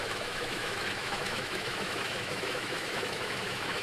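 Steady running, splashing water in a koi pond.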